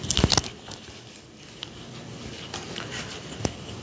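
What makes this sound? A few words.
handling noise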